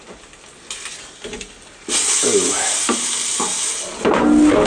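Hot pork chop sizzling in an air fryer basket as it is turned over with a fork: a loud steady sizzle starts suddenly about two seconds in. Near the end come several knocks of the fork and chop against the metal basket.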